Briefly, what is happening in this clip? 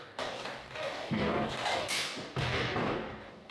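Cordless drill driving screws into wooden furniture panels in short runs, interleaved with knocks and thuds of heavy wooden table parts being handled.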